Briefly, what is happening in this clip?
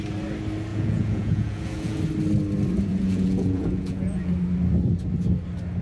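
A steady low mechanical hum at a constant pitch, like an idling vehicle engine.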